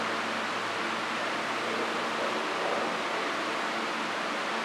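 Steady rushing noise from an R160 subway car standing at the platform, its ventilation and on-board equipment running, with a faint low hum underneath.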